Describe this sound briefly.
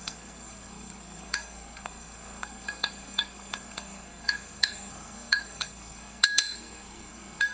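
Light clinks and taps on a glass mixing bowl as flour is tipped in from a cup: a dozen or so sharp, irregular ticks with a brief ring.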